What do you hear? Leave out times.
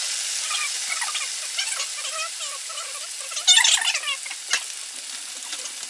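Wet, freshly cut potato strips deep-frying in oil at about 325°F, the oil bubbling and sizzling hard as the potatoes' moisture boils off.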